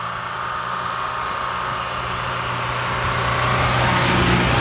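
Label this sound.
car engine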